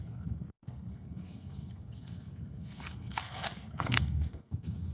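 Scattered rustling and clicking handling noises picked up by an open video-call microphone, over a low steady hum. The audio cuts out completely for a moment just under a second in.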